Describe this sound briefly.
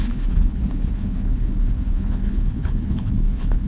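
Montblanc Meisterstück fountain pen nib scratching faintly across notebook paper in short strokes with brief pauses, as characters are hand-written, over a steady low hum.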